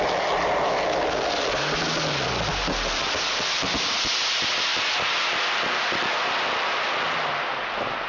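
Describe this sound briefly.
Model rocket motor firing at lift-off.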